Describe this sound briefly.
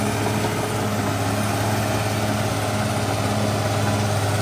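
CAT D6R XL bulldozer's diesel engine running hard as the dozer pushes through brush.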